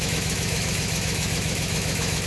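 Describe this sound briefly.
Engine powering an antique sawmill, running steadily with an even low throb, not loading up: the saw is not in the cut.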